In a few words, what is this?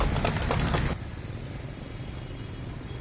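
traffic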